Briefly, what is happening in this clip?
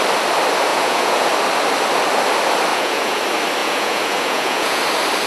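Brief silence.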